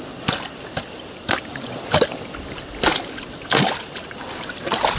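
Shovel blade chopping into wet, root-filled soil in a muddy trench: a string of sharp strikes, seven or so, with the loudest about three-quarters of the way through. The blade is cutting through roots to open a drainage channel, and water trickles through the cut.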